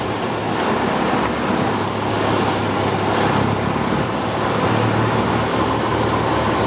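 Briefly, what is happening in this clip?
Single-engine light aircraft heard from inside its cabin during approach and landing: a steady engine-and-airflow noise with a low hum.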